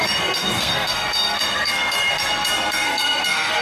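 Ring bell struck rapidly, about four times a second, with its ringing tone held over the strikes until they stop about three and a half seconds in: the bell signalling the end of the match.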